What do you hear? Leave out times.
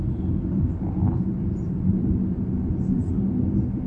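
Boeing 787-10's GE GEnx engines running at low power as the jet taxis, heard inside the cabin.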